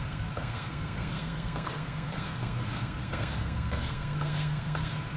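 Computer mouse clicking and scrolling, about a dozen short, faint clicks at an irregular pace over a steady low hum.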